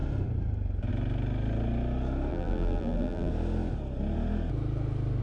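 Quad bike (ATV) engine running under throttle while being ridden over a dirt track, its note rising and falling as the rider works the throttle.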